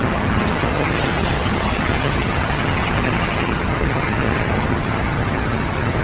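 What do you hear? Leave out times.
Road traffic at a city intersection: a steady wash of tyre and engine noise.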